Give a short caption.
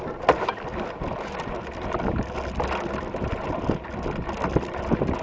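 Mountain bike ridden fast over a dirt trail, heard through a camera mounted on the handlebars: a continuous rattle and rumble from the tyres and frame, with sharper clacks over bumps.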